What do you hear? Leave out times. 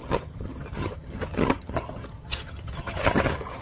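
Close-up bites and chewing of fluffy, dry frozen ice: a string of sharp, crisp crunches and crackles.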